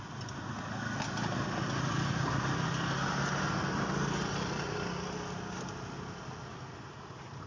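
A motorcycle passing close by, its engine note swelling as it approaches, loudest about two to four seconds in, then fading away.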